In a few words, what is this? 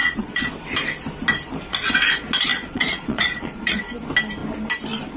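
spoon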